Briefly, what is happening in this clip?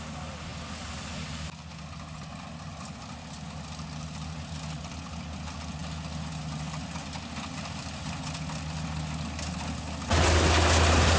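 Rice combine harvester's diesel engine running steadily as the machine harvests, growing slowly louder as it approaches.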